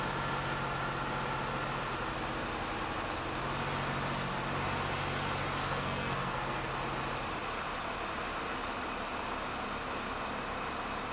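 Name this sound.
lift vehicle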